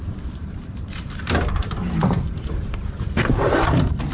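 A landing net holding a large fish is hauled over the side of an aluminium boat. There are scuffling and knocking sounds against the hull over a steady low rumble, and the loudest knock comes about four seconds in.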